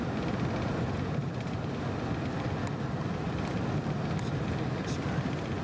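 Steady road and engine rumble heard from inside a moving car, with a few faint ticks.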